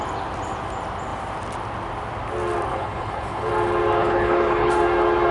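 Locomotive horn sounding a chord of several tones, first in a short blast and then in a longer, louder one, over the steady low rumble of a train.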